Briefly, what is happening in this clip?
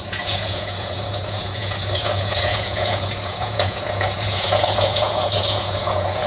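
Freshly added potato pakoras deep-frying in hot oil in a metal wok: a steady sizzle with fine crackles.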